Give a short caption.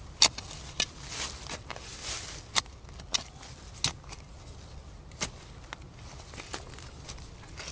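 Folding shovel digging into soil and leaf litter: sharp chops of the blade striking the ground at irregular intervals, with scraping and rustling of dead leaves between them.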